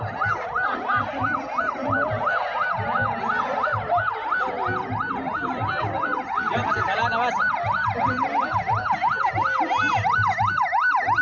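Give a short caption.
Ambulance siren on a fast yelp, its tone warbling rapidly up and down.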